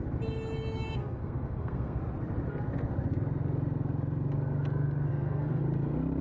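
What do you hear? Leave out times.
Motorcycle engine running at low speed.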